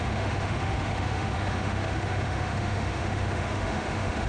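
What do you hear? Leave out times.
Morgan Roadster's 3.7-litre V6 engine idling steadily.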